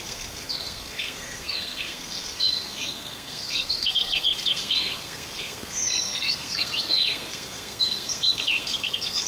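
Small songbirds singing: quick, high chirps and short whistled notes, both rising and falling, coming in repeated bursts over a faint outdoor background hiss.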